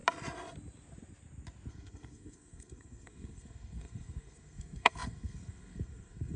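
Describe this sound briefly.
About five sharp clinks spaced unevenly, the kind made by cooking utensils being knocked together or set down, each ringing briefly. Under them runs a steady high insect buzz.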